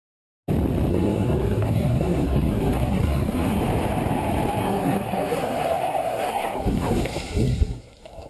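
Steady road and wind rumble from a moving vehicle, heard through a dashcam microphone. It starts abruptly about a second in and breaks into uneven knocks near the end.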